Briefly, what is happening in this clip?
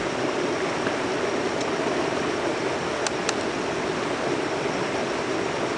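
Steady rushing noise of running water, with a faint, thin, high steady tone and a few faint clicks.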